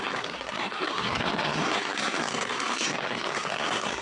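Steady rain pattering on the tent, heard from inside: a dense, even spatter of many small drops on the fabric.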